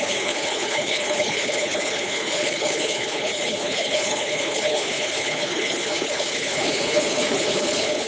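Electric mixer grinder running at full speed with a steady whine, grinding soaked urad dal with very little water in its steel jar; it is switched off near the end and the sound cuts off quickly.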